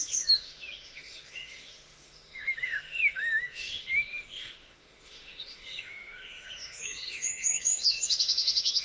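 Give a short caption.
High chirping calls with quick upward sweeps and rapid trills, coming in three long, closely similar phrases separated by short quiet gaps.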